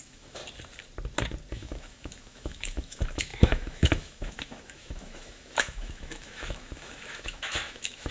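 Glue slime, still setting, being kneaded and squeezed by hand in a plastic bowl: irregular wet squelches and sticky clicks.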